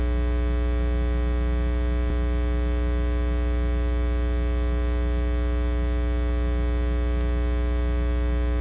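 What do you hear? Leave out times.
Steady electrical mains hum: a low, unchanging hum with a stack of overtones.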